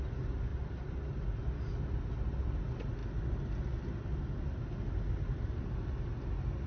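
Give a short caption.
Car driving slowly along a gravel track, heard from inside the cabin.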